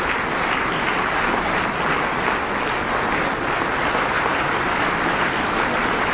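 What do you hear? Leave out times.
Audience applauding steadily, a dense patter of many hands clapping.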